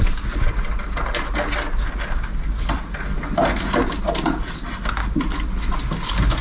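Scuffling with irregular small taps and clicks as a green-cheeked conure tussles with a plush budgie toy on a wooden shelf.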